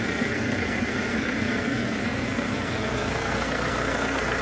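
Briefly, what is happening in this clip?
Mercedes-Benz OM646 2.1-litre four-cylinder common-rail diesel idling steadily, with no revving.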